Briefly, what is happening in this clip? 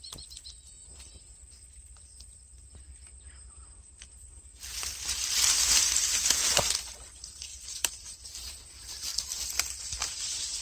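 Water splashing in irregular bursts as a hooked big catfish thrashes at the surface.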